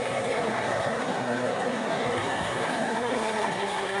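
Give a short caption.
Outboard motors of several small racing hydroplanes running at full throttle, a steady mix of high engine whines at once.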